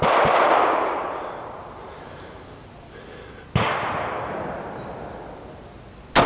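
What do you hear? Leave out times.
Single shots from a Zastava ZPAP M70 AK-pattern rifle in 7.62×39, fired one at a time at an irregular pace. Each sharp crack trails off in a long echo.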